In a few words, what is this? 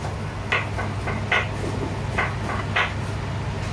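steamer pot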